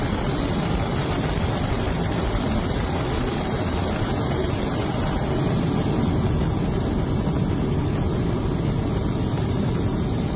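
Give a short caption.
Steady engine noise of the aircraft filming from the air, an even, unchanging rumble and hiss.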